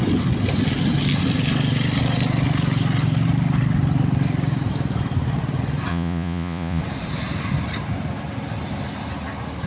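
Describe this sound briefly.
Diesel dump trucks and an excavator running, with scattered knocks and thuds from the machinery.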